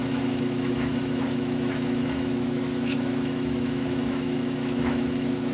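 A steady low hum, with a few faint ticks of small pliers working thin craft wire, one about two and a half seconds in and another near the end.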